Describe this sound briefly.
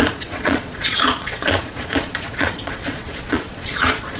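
A person biting and chewing hard, clear ice.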